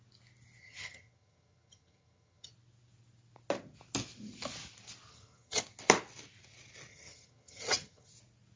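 Knife slitting the tape along a cardboard toy box: a string of short cutting and tearing strokes, starting about three and a half seconds in.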